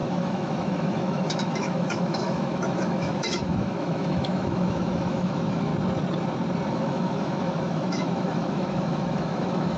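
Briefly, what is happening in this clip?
A steady mechanical drone, like an engine or machine running, with a few sharp metallic taps and clicks.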